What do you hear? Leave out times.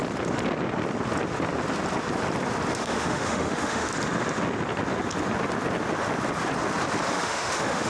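Wind rushing over the microphone of a camera moving along with the cyclists, a dense, steady, rumbling rush with no letup.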